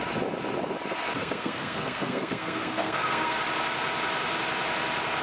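Diesel engine of a truck-mounted concrete boom pump running steadily under load, with a few held tones over a dense mechanical rumble. The sound changes abruptly a couple of times.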